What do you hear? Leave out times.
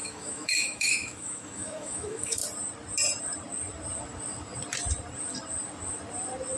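A metal spoon clinking and scraping against a ceramic plate while eating rice, about nine sharp clinks spread irregularly.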